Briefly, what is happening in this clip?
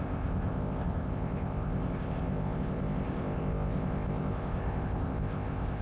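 Street traffic heard from the roof of a moving car: a steady low rumble of engines and tyres.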